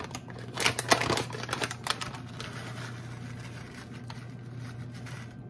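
Bacon bits being poured into a bowl of dip: a scatter of small taps and patters, thickest about one to two seconds in and then fading to a faint rustle, over a steady low hum.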